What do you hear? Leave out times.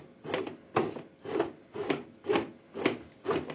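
Redmond RBM-M1910 bread maker kneading a rye bread dough.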